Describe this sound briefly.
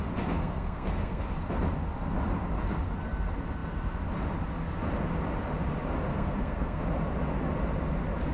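Keisei Line commuter train running, heard from on board: a steady rumble of wheels on rails.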